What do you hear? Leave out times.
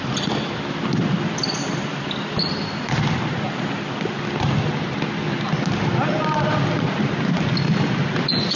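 Basketball bouncing on a wooden gym floor.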